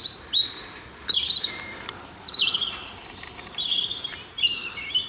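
A songbird singing a run of short, high, varied phrases, several of them falling in pitch.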